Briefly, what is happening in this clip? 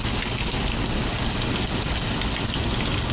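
Potato-chip-crusted snapper pieces frying in shallow oil in a wok: a steady sizzle with many small scattered pops and crackles.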